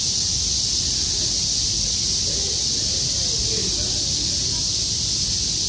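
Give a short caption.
Cicadas droning in a steady, unbroken high-pitched chorus, over a low, even background rumble.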